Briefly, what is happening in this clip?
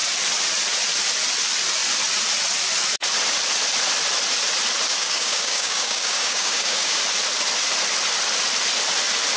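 Small waterfall cascading over rocks: a steady rushing hiss of falling water.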